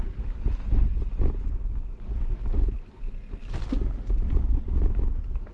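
A mountain bike ridden fast down a rough dirt singletrack: a constant low rumble of wind on the microphone and tyres on the ground, with irregular rattles and knocks from the bike over roots and bumps. The sharpest knock comes about two thirds of the way in.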